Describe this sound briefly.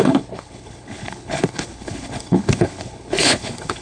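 Cardboard shipping box being opened by hand.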